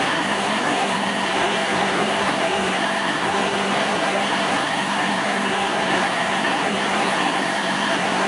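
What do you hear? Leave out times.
The Toro Progrind 5000 tub grinder's 650-plus-horsepower Cummins diesel engine running steadily, an even, unchanging drone with several steady tones.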